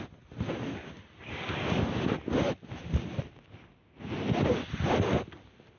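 Fleece blanket rustling and brushing against the phone's microphone as the phone is moved through the bedding, in three irregular bouts of swishing with a few soft bumps.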